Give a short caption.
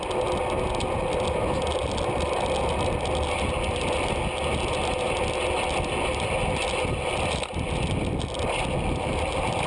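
Steady rush of wind and road noise on a bicycle-mounted GoPro moving at race speed in a pack of riders.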